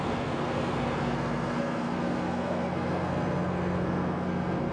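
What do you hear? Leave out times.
Metrolink diesel locomotive's engine running steadily while the train stands, a loud, unchanging hum with a constant low pitch.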